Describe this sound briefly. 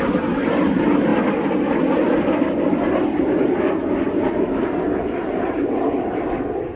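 Kawasaki T-4 jet trainer's twin turbofan engines on landing approach with the landing gear down. The jet noise.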